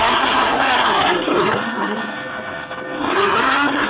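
Demolition-derby vehicle engines revving hard, their pitch rising and falling over and over.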